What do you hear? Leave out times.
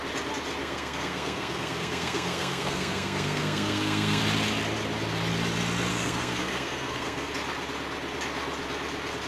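Steady heavy rain.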